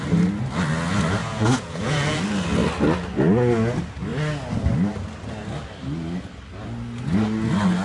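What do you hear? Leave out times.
Enduro dirt-bike engines revving in quick throttle blips, the pitch rising and falling again and again as the bikes crawl over trail steps.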